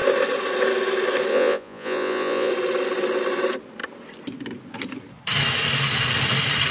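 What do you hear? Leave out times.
Electric motors of a LEGO Technic car running and driving its wheels in several separate runs.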